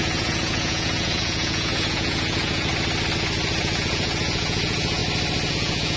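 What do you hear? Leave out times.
Sawmill running steadily as its blade rips a log into boards, a constant machine drone with no pauses or changes.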